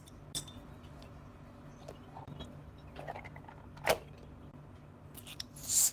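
Metal scissors clicking as they are handled, and a rubbery puffer toy being squeezed. Near the end comes the loudest sound, a short scraping snip as the scissor blades cut into the toy's rubber.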